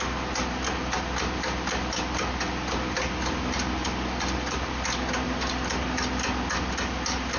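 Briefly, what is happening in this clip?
Shop press working a bearing race onto a Porsche 356 transmission mainshaft.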